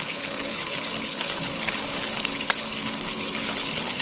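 Food frying in a cast-iron skillet: a steady sizzle with scattered small crackles.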